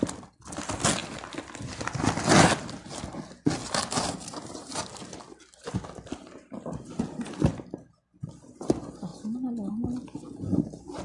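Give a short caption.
Gift wrapping paper and plastic being torn and crumpled by hand as a present is unwrapped: irregular rustling, crinkling and ripping with short pauses.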